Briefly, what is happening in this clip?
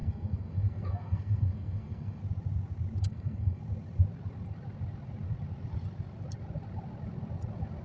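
Road noise inside a moving vehicle: a steady low rumble of engine and tyres, with scattered small clicks and rattles.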